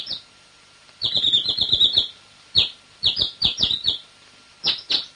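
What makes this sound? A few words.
birds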